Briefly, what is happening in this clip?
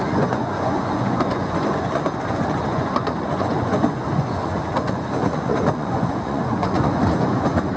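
Open carriage of a 15-inch-gauge miniature steam railway rumbling and clattering steadily over the rails.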